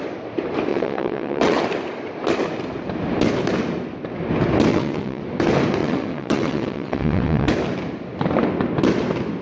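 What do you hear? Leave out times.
New Year's Eve fireworks going off all around.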